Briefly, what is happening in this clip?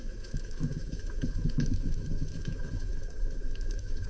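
Underwater camera sound of a spearfisher swimming: water rushing and bubbling against the housing.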